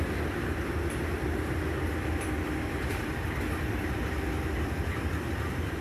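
Minnesota Commercial Railway diesel-electric locomotives hauling a freight train past at low speed, their engines giving a steady, even running sound.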